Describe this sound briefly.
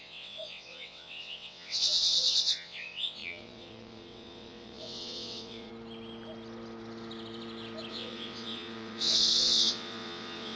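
Birds chirping and calling.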